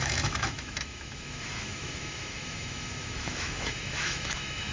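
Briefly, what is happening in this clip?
Handling noises from moving Lego toys and a phone camera.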